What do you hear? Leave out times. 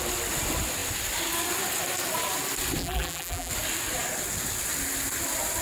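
Steady rain falling, an even hiss.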